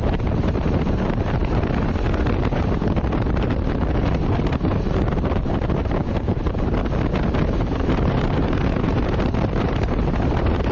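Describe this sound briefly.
Steady wind noise buffeting the microphone on a 2018 Honda CTX700N motorcycle under way, with a low rumble underneath.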